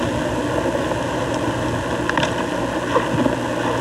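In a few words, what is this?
elk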